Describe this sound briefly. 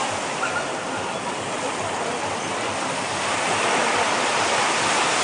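Small ocean waves breaking and washing up a sandy beach.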